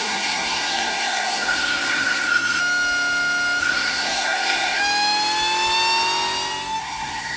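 Supercharged 6.6-litre GM L8T V8 with a Harrop TVS2650 top-mount supercharger making a full-load pull on an engine dyno. Its pitch climbs slowly and steadily as the revs rise toward the top of the pull, and it runs a little quieter over the last couple of seconds. This is the run on the 75 mm supercharger pulley, at about 16 psi of boost on E85.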